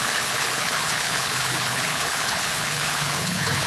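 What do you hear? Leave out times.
Pork hock pieces sizzling in hot oil in a nonstick frying pan.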